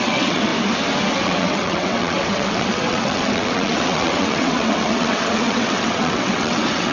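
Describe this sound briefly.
Several midget race cars' four-cylinder engines at racing speed inside an arena, a loud, unbroken engine drone whose pitch keeps rising and falling as the cars power down the straights and lift for the turns.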